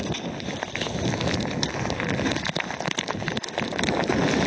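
Footsteps crunching on loose, sharp lava rock, heard as many small irregular clicks, with wind buffeting the microphone.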